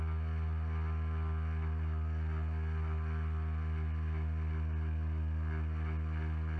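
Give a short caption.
Pressure washer running while its lance sprays water onto a car's paintwork, a loud steady hum.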